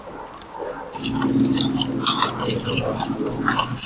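Pen or stylus writing on a tablet screen: faint, irregular small clicks and scratches as numbers are written, over a low steady hum that starts about a second in.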